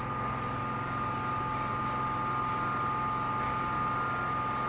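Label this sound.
mechanical hum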